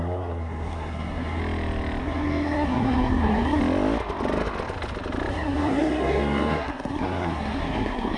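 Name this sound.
dirt bike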